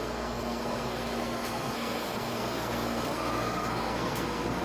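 A steady low mechanical rumble with a constant hum, with a few faint clicks.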